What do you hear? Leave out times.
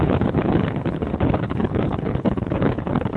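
Loud engine, tyre and wind noise inside the cabin of a stripped, roll-caged autocross car under way.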